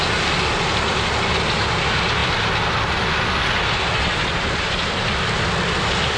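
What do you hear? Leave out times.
Heavy farm machinery, a combine harvesting corn with a track tractor and grain cart alongside, running steadily: a low engine hum under an even rush of machine noise that holds without change.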